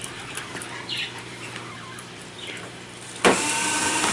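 Cordless electric screwdrivers turning screws in a TV's sheet-metal back chassis: a few faint clicks, then about three and a half seconds in a small motor whines steadily for over a second.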